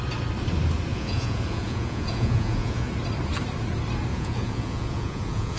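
Steady low road and tyre rumble from inside a car moving at highway speed.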